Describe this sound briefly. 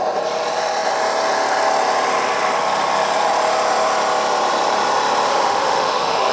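Pig roaster's electric spit motor running steadily with a droning whine that wavers slightly in pitch.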